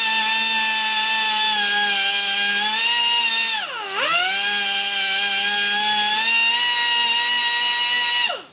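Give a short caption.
Pneumatic die grinder starting up with a high whine, wavering in pitch as it comes up to speed.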